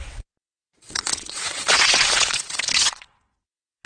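A loud, dense crunching and crushing sound lasting about two seconds, starting about a second in, made of many sharp cracks. It is preceded by a short, low rubbing noise that cuts off abruptly.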